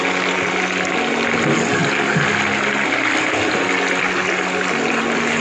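Small whole new potatoes frying in hot oil in a nonstick pan: a steady sizzle, with a couple of faint knocks from the spatula about one and a half seconds in.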